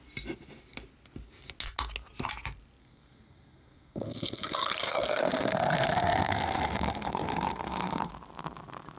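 A beer can's ring-pull clicking and cracking open in a few sharp snaps about two seconds in. From about four seconds in, Sapporo beer pours from the can into a tall glass, splashing and fizzing as the foam rises, then tails off near the end.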